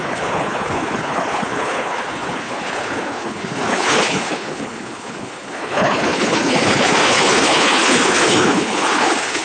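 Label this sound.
ocean waves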